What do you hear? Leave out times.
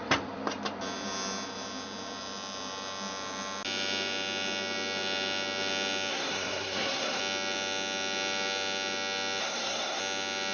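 AC TIG welding arc on an aluminium motorcycle crankcase.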